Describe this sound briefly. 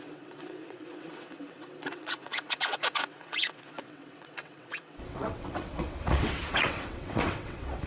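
Soft fabric rustling and light taps as bedding and a stuffed body pillow are handled and shifted on a bed.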